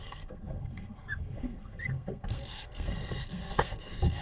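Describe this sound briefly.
Deck sounds of a small fishing boat at sea: a constant rush of wind and water, with irregular knocks and clatter of gear on the deck.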